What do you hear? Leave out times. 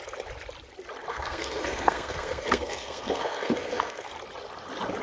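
Small lake waves lapping and splashing on a pebble shore, with a constant patter of small splashes and clicks.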